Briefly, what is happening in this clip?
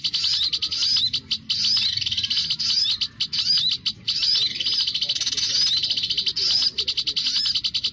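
Olive-backed sunbird lure call played through a loudspeaker: rapid, high chirping that repeats without a break.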